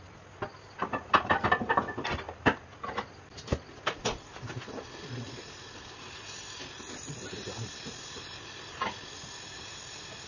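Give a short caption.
An LPG gas torch flame hisses steadily as it heats and welds a crack in an aluminium engine case, with scattered metal taps and scrapes from a hand tool. A run of sharp knocks and clicks comes first.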